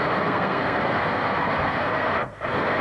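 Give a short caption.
Loaded coal hopper wagons of a freight train rolling past on curved track: a steady rumble with regular clicks of wheels over rail joints.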